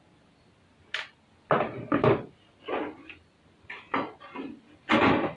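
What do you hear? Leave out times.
Sheet-metal cabinet cover of a Panasonic mini hi-fi main unit being worked loose and lifted off by hand: a string of scrapes, rattles and knocks.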